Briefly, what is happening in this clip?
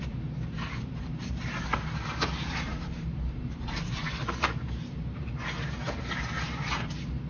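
Cardboard circle template and a marking tool scraping and rubbing on asphalt roof shingles as a circle is traced around it, in irregular scratchy strokes over a steady low hum.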